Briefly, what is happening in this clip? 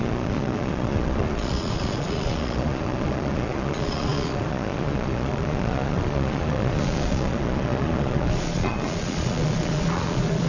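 Welding-shop noise.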